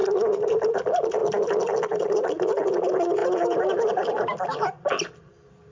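Guinea pig purring: a continuous, rapidly pulsing rumble held at a steady pitch, breaking off about five seconds in.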